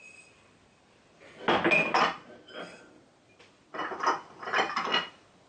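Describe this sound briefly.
Glass and ceramic dishes clinking and knocking against each other as they are handled in a cardboard box.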